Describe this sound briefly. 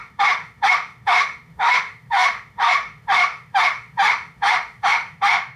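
Handmade turkey pot call with a spalted pecan pot and a 3.5 inch playing surface, worked with a pecan striker topped with cocobolo.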